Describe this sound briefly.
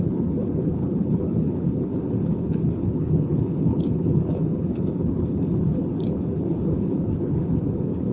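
Steady low drone of an Airbus A320 in flight, heard inside the passenger cabin: engine and airflow noise at an even level, with a faint steady hum above it.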